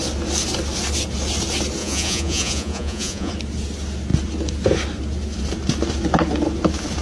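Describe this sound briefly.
Compressed baking soda shapes crushed and crumbled between fingers, with loose powder rubbed and sifted: soft, irregular crunches and crackles, a few louder crunches late on.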